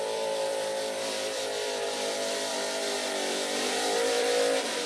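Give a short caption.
Gasoline engine of a Chevy pickup at full throttle pulling a truck-pull sled, its pitch falling and climbing again several times as it runs.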